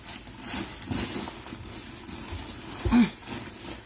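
Fabric rustling of a cushion and clothing as a person shifts and settles into a chair, with a soft thump and a brief vocal noise about three seconds in.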